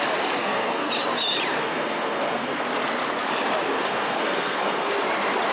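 Small sea waves splashing and lapping against rocks, a steady wash of water, with a short high gull cry about a second in.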